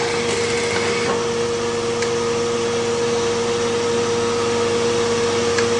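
Steady hum of chip-factory machinery with a constant mid-pitched tone under an even whir, and a few faint clicks.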